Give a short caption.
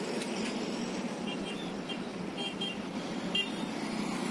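Busy road traffic of trucks and motorbikes running steadily.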